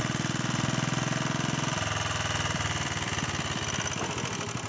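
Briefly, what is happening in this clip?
A 1957 Staub PP3B walk-behind tractor's engine running steadily with a rapid knocking beat.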